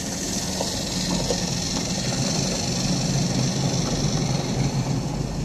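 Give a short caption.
Mainline OO-gauge Dean Goods 0-6-0 model locomotive running on its track.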